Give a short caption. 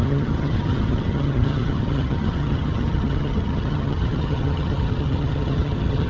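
In-cabin sound of a 2003 Audi S6 Avant's 4.2-litre V8 at high Autobahn speed, around 220 km/h, with steady wind and tyre noise.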